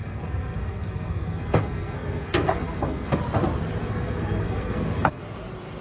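Sheet-metal clanks and knocks as a blue steel windshield is handled and set around a row of gas burner stands, over a steady low traffic rumble. The rumble drops away suddenly after a last knock near the end.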